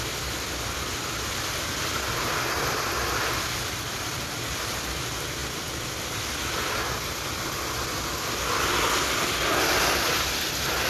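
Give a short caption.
Garden hose pistol-grip spray nozzle on a shower setting, spraying water onto leafy plants and flowers: a steady rushing hiss that swells a few times.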